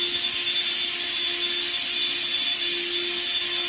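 Steady hiss with a faint, steady hum underneath, and a short click near the end.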